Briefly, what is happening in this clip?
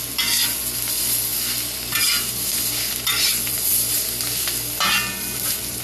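Cabbage frying in a steel discada, a plow-disc wok, over a charcoal fire: a steady sizzle, with a long-handled metal utensil repeatedly scraping and stirring across the steel.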